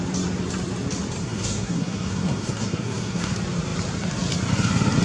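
A steady low engine hum with faint ticks above it, growing louder near the end.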